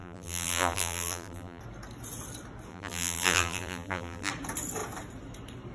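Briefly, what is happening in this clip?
Wooden Banarasi handloom with a jacquard harness being worked.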